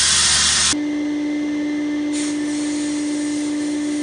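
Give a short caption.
Sandblasting in an abrasive blast cabinet with a Sears Craftsman shop vacuum running.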